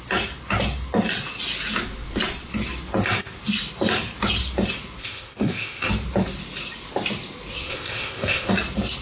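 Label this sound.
spatula on pan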